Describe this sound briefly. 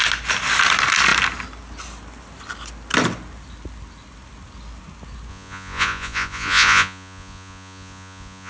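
Thin slate pencils clicking and clattering against each other and the floor as they are handled, in several short bursts.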